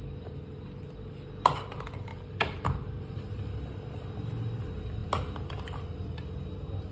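A table knife spreading pizza sauce on toasted pav bread, clicking lightly four times against the sauce jar and ceramic plate, over a faint steady hum.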